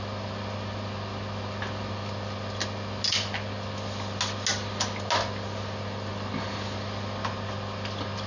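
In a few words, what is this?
crimping tool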